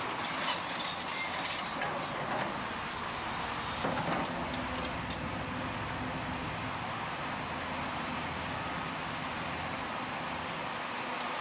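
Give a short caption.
Hitachi Zaxis 500LC excavator working: its diesel engine runs steadily under load while the bucket digs and loads soil.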